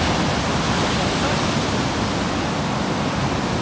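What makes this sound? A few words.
ocean surf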